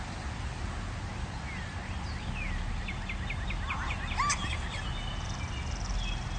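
Birds chirping over a steady low rumble. There are scattered chirps, and a quick run of short downward chirps comes around the middle.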